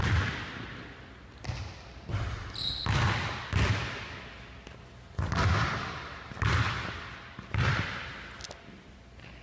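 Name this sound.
basketball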